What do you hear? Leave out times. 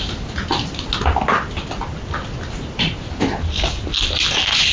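Kittens playing.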